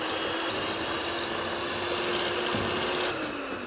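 Electric hand mixer whipping egg whites in a glass bowl toward soft peaks: a steady motor hum with the whir of the beaters in the whites. About three seconds in, the motor slows and winds down.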